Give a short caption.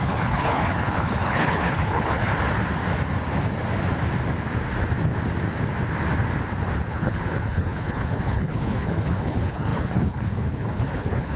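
Wind buffeting the microphone of a camera on a moving bicycle: a steady low rumble.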